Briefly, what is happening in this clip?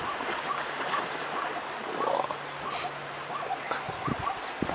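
Scattered short calls from a herd of animals over a steady background hiss.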